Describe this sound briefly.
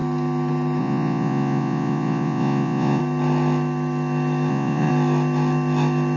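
Loud, steady mains hum from the Liese DM-1300 mixer's output through the workbench amplifier.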